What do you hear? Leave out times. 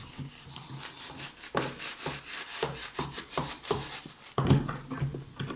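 Stiff-bristled scrub brush scrubbing back and forth over a wooden model ship's hull in soapy water, making irregular scratchy rubbing strokes.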